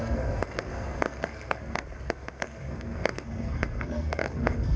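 Fireworks bursting and crackling overhead: a rapid, irregular string of sharp pops over a steady low rumble.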